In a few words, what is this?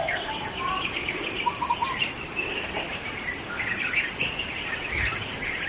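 insect and birds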